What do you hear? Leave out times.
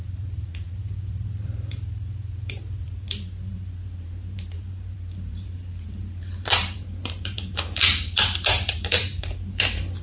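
Transfer paper being slowly peeled off a glass bottle to leave a vinyl decal, giving scattered small crackles and ticks.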